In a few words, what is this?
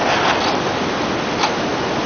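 clock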